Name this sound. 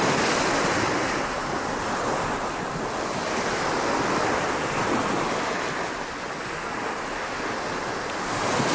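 ocean waves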